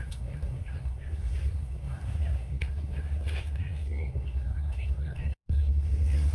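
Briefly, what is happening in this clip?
Forest ambience: birds chirping over a steady low rumble, with many short, scattered clicks and taps.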